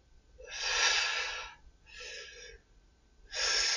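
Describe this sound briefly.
A man breathing hard from exertion during a clubbell workout.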